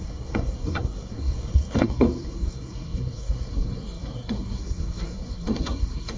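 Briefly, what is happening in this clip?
Scattered clicks and taps of a plastic window bird feeder being handled and hung on its suction-cup mounts on the glass, over a faint steady background.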